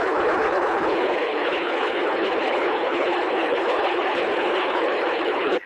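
Steady hiss of FM radio noise from a Yaesu FT-897D receiver tuned to the ISS downlink, with no signal on the channel between the station's transmissions. It cuts off abruptly at the very end.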